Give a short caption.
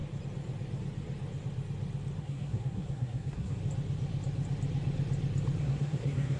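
Diesel locomotive hauling passenger coaches approaching.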